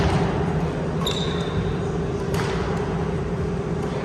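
Badminton rally: a sharp smack of a racket hitting the shuttlecock just after the start as a player jumps into a smash, and another hit about two and a half seconds later. A brief squeak of sneakers on the wooden gym floor comes in between, over a steady low hum in the hall.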